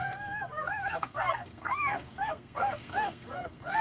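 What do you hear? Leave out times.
Newborn standard poodle puppy crying.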